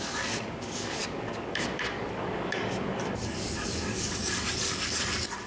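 Flat wooden spatula stirring and scraping steadily around the bottom of a small cooking pot, breaking up lumps of powdered growing medium in water, with a few light clicks as it knocks the pot.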